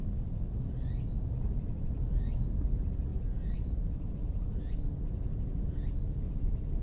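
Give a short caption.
Outdoor ambience: a steady low rumble and a steady high-pitched whine.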